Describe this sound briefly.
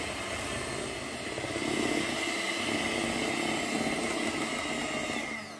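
Electric hand mixer running at a steady speed with a high whine, its beaters creaming butter and margarine in a stainless steel bowl until pale and fluffy.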